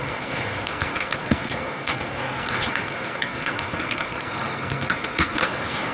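Typing on a computer keyboard: quick, irregular key clicks begin about half a second in, entering a password, with two louder key strikes near the end.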